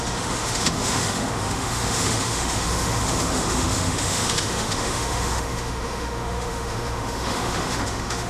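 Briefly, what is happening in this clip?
Tractor engine running under load while a hydraulic side-mounted rotary cutter shreds dry grass and brush, a dense crackling of chopped stems and debris over a steady drone and a faint steady whine.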